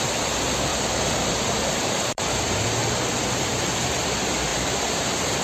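Steady, loud rush of a snowmelt mountain waterfall and its stream cascading over rocks. A momentary dropout to silence comes about halfway through.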